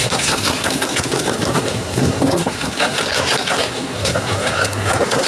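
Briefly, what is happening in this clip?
Scissors cutting through pattern paper: a long series of faint, crisp snips with paper rustling between them.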